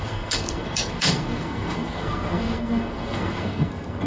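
Elevator's sliding doors closing on a KONE-modernized door operator: three sharp clicks in the first second and a half, the last the loudest, then a low, steady whir as the doors slide shut.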